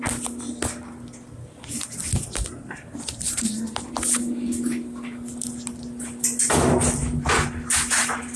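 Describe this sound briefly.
Handling noise: scattered clicks, knocks and rustling, with a faint steady hum beneath.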